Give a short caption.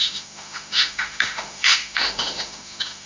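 Thin card and paper pieces rustling, crinkling and clicking as hands handle them and fit them together: irregular, crisp handling noises.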